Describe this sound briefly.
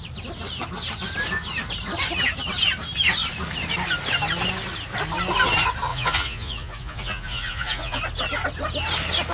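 A flock of chickens clucking and chirping without pause.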